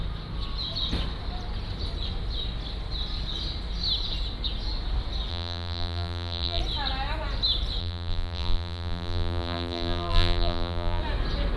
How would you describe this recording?
In the street, Birds singing, Traffic Sound, Market, Garbage truck